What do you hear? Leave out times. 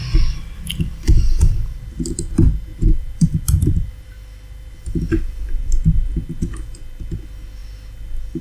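Typing on a computer keyboard: irregular keystroke clicks in quick flurries.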